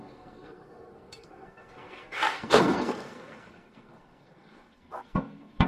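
A sealed, steam-filled steel drum dropped into a pool of ice water: a loud splash and hollow metal clatter about two and a half seconds in, then a few sharp knocks near the end.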